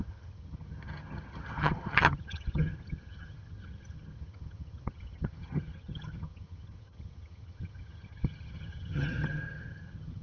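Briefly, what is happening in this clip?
Muffled water sound from a camera held underwater while snorkelling: water sloshing and gurgling around the housing, with frequent small clicks and knocks.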